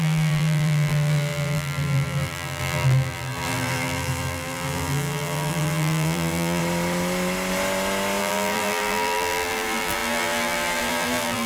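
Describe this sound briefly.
KTM X-Bow Elite race car's turbocharged four-cylinder engine, heard from the cockpit at racing speed.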